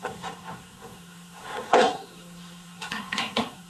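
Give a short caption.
Clanks and knocks of a small metal belt pulley and hand tools being set down and moved about on a workbench.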